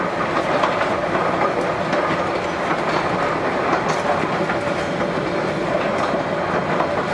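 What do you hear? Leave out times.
Savannahlander diesel railmotor running along the track, heard from on board: a steady engine drone with repeated clicks of the wheels over rail joints.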